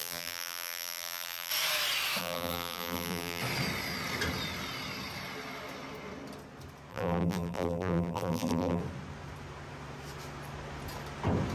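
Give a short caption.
Corded angle grinder grinding the cut edge of a steel pickup-bed side in two long bursts, its pitch sagging and rising as it bites.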